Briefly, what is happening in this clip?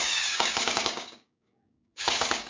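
Atlas cordless Phillips screwdriver driving a screw with a washer into a bamboo lamp leg.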